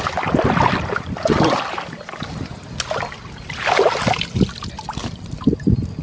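Water splashing and pouring out of a net cage fish trap as it is hauled up from shallow muddy water, in several surges, the loudest about four seconds in. Fish flap inside the mesh, with short low knocks near the end.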